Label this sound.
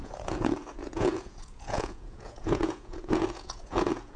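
ice chewing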